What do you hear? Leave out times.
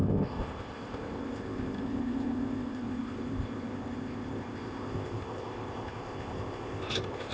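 A 2006 Ford F650 service truck's engine idling steadily.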